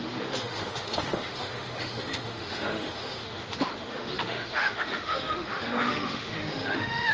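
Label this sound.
poultry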